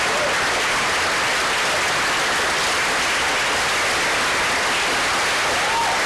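Audience applauding: loud, dense clapping from a large crowd, with a couple of short whoops, one about five and a half seconds in.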